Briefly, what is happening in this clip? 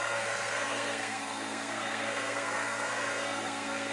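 Hoover Concept upright vacuum cleaner running steadily over carpet, a constant motor hum with rushing air.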